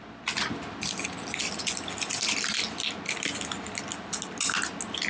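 A person chewing a sour cola hard candy: a run of wet mouth clicks, smacks and crunches starting about half a second in.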